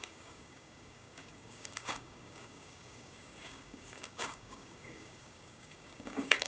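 Cloud slime being kneaded and pulled apart by hand: soft, scattered crackles and squishes, with a louder cluster near the end.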